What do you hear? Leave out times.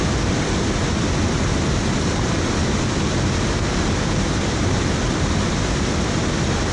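Water pouring over a low river weir into the pool below: a steady, even rushing.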